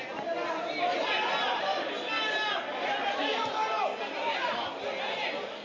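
Spectators chatting: several indistinct voices talking over one another.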